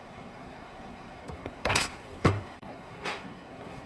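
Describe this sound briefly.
Pine boards and a steel ruler handled on a wooden workbench.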